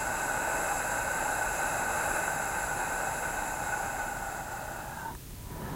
breathing into mic
air, human